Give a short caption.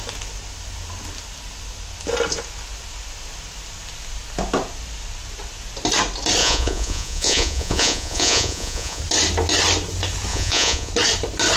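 Steel spatula scraping and clanking against a hammered aluminium kadai as cabbage, egg and vegetables are stir-fried. After a few scattered knocks.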